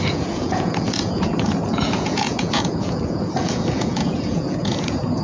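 Scattered light clicks and creaks of a scoped rifle and the camera on it being handled, over a faint steady background.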